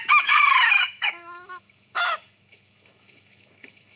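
Red junglefowl rooster crowing once: a loud, clipped crow of about a second that trails into a short held note and ends abruptly, followed by a brief second call about two seconds in.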